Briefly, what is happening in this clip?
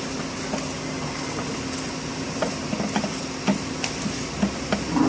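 Light clicks and knocks of an automatic transmission's valve body being fitted up into the transmission by hand, over a steady hum.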